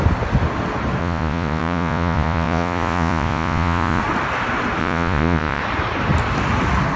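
Road traffic driving past: a rushing tyre-and-engine noise that swells toward the middle and eases near the end as cars pass, with wind buffeting the microphone.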